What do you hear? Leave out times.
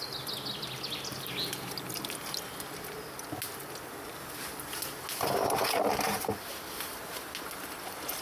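Stainless steel camping pots and mugs being handled, with scattered clinks and knocks.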